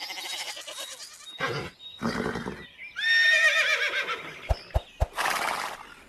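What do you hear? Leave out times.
Separate animal calls cut one after another, with brief silent gaps.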